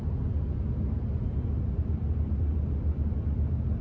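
Steady low rumble of a moving coach bus, its engine and road noise heard from inside the passenger cabin.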